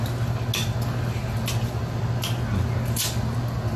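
Close-up mouth sounds of eating a sauced chicken wing and sucking the fingers: four sharp wet smacks or clicks, roughly a second apart, over a low steady hum.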